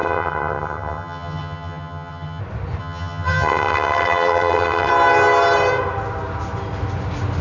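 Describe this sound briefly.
Diesel locomotive horn on an ex-Seaboard Alco C420 sounding a series of blasts, mostly long. The last four run long, long, short, long: the grade-crossing signal. Between blasts the locomotive's engine rumbles and the wheels click over the rail joints.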